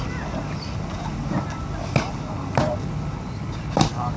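Meat being chopped with a heavy blade: four sharp, unevenly spaced chops, starting a little over one and a half seconds in.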